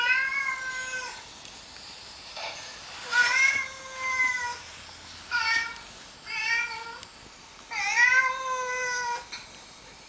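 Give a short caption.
A cat meowing over and over: about eight separate meows with short gaps between them.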